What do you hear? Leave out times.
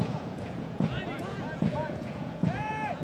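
Stadium sound at a sparsely attended football match.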